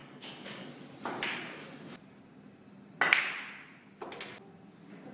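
Several sharp clacks of snooker balls: the cue tip striking the cue ball and balls knocking together, each with a short ringing tail. The loudest clack comes about three seconds in, followed by a quick double click.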